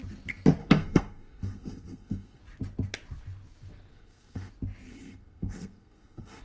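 Marker pens scratching on paper, with scattered clicks and taps of pens being handled against the tabletop; a cluster of sharper knocks comes about half a second in.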